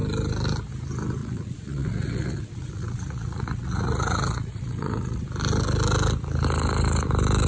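Domestic cat purring steadily while its chin is scratched, the purr swelling and easing with each breath about once a second and loudest near the end.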